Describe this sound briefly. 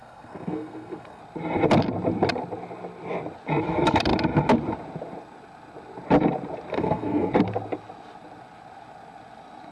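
Handling noise.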